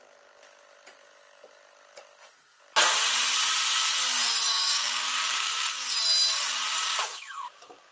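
A table saw rips through a pallet-wood board. It starts abruptly about two and a half seconds in and runs loud for about four seconds, its pitch wavering as the blade bites, then dies away. Before the cut there are only a few faint taps of wood and a rule being handled.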